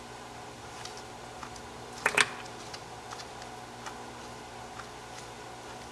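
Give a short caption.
Scattered light clicks and taps.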